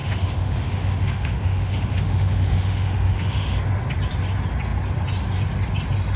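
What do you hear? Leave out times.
A large flock of songbirds calling, with many short chirps overlapping, over a low steady rumble.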